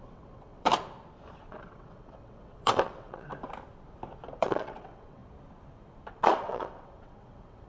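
Four short, sharp bangs about two seconds apart, each with a brief ring after it.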